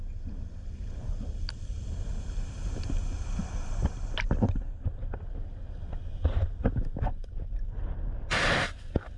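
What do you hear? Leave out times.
Water moving over an underwater camera's microphone: a steady low rushing noise with scattered clicks and knocks.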